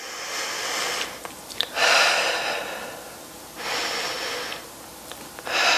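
A woman breathing slowly and audibly, in through the nose and out through the mouth, while holding a deep stretch. The loudest breath comes about one and a half seconds in, and another follows about three and a half seconds in.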